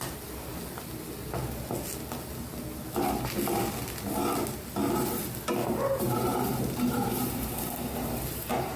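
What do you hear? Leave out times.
An egg sizzling as it fries in a nonstick frying pan, with a metal spoon scraping and tapping against the pan as it spreads and folds the egg.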